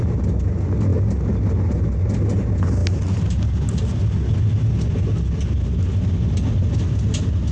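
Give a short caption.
Moving passenger train heard from inside an air-conditioned coach: a steady low rumble of wheels on the rails with scattered clicks and rattles.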